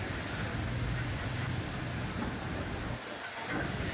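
Noodles frying in a large wok, a steady hiss, with a short knock near the end.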